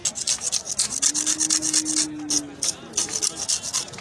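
A steel file scraping back and forth across the tip of a cow's horn in rapid strokes, several a second, as the horn is trimmed. A single steady tone is held for nearly two seconds in the middle.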